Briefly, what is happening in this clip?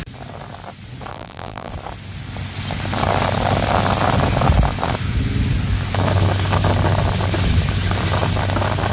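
Wood fire crackling under a lidded stainless steel pot of rice.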